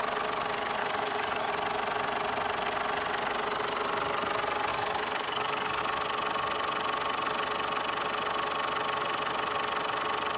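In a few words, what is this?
diesel engine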